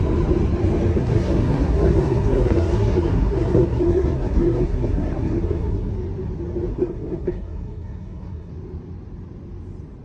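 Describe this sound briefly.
Sydney Metro Alstom Metropolis train pulling away from the platform.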